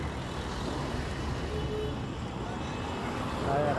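Steady low rumble of a car moving slowly in traffic, engine and road noise heard from inside the cabin, with other vehicles passing close by.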